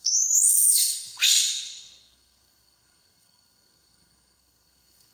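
Baby monkey squealing twice, high-pitched: the first call rises and then falls, and the second slides downward about a second later.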